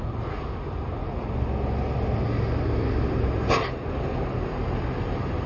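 Highway traffic: a steady low rumble of a coach bus and other vehicles passing, with a brief hiss about three and a half seconds in.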